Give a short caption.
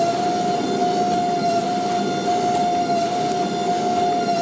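Hydraulic forging press running with a steady whine while it works a glowing steel billet.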